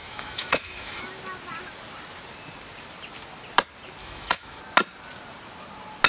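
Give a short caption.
An axe chopping wood on a chopping block.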